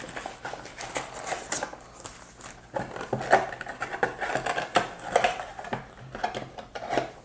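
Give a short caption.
A cardboard trading-card blaster box being opened by hand and its card packs slid out and stacked on a table: irregular rustling, scraping and light taps of cardboard and pack wrappers.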